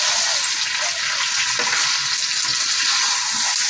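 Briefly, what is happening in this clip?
Chicken curry sizzling in a metal kadai while a metal spatula stirs and turns it, scraping and clinking against the pan now and then.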